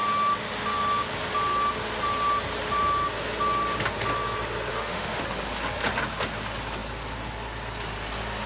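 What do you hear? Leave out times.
Bobcat loader's engine running steadily as it grades dirt.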